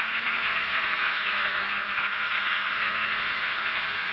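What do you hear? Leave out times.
DJI F550 hexacopter's six electric motors and propellers buzzing steadily as it hovers, heard up close from its onboard camera. Several tones hold steady, wavering a little in pitch as the motors adjust.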